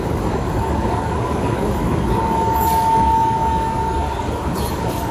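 Inside a Kawasaki Heavy Industries C151 metro car while the train runs: a steady low rumble from the wheels and running gear, with a thin high whine that comes and goes and is strongest about halfway through, and a couple of brief clicks.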